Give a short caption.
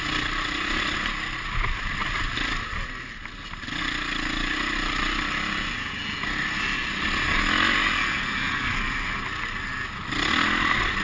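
Dirt bike engine revving up and down while riding off-road.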